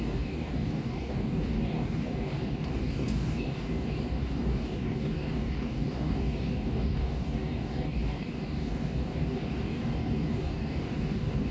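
Steady low rumble of an airliner cabin as the plane taxis, from the engines at taxi power and the wheels rolling over the apron, with a faint steady hum above it.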